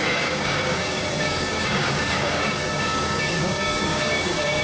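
Black Hills Central Railroad steam locomotive letting off steam in a steady hiss.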